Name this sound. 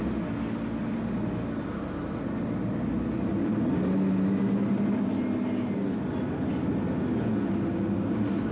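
bus engine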